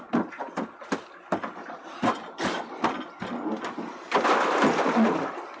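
Irregular knocks and bumps of a child clambering over the wooden boards of a backyard playhouse, with a rush of noise lasting about a second near the end.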